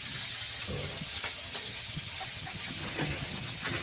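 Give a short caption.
Pieces of meat frying in hot oil in a wok, a steady sizzle with scattered small clicks.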